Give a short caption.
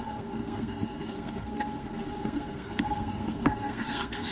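Spatula stirring chocolate and butter as they melt in a bowl over a water bath, over a steady background hum.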